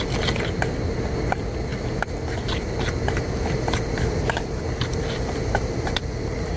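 Metal spoon stirring a dry spice rub in a stainless steel bowl, the spoon scraping and clicking irregularly against the bowl, over a steady low background rumble.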